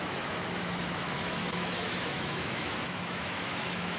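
Heavy rain falling steadily on a road and rooftops, a constant hiss, with a low hum under it that drops out briefly a couple of times.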